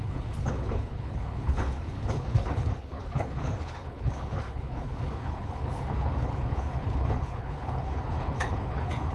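Cable-pulled, rail-running airport people-mover car (MSP's Concourse C tram) heard from inside the cabin while travelling along its guideway: a steady low rumble with scattered clicks and clacks.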